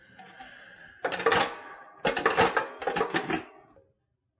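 Sheet-steel electrical box cover clattering and scraping against the enclosure as it is handled and fitted back on: a light scrape, then three quick bunches of metallic rattles and clicks, and another clatter near the end.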